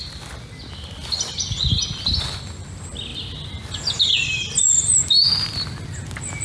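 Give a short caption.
Wild birds chirping and calling, short high notes coming in bursts with quiet gaps between.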